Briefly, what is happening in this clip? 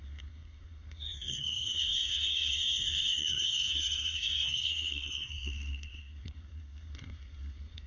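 Consumer fireworks battery firing: two sharp bangs.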